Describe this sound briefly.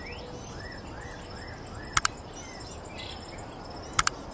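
Outdoor ambience of birds chirping over a steady background hiss.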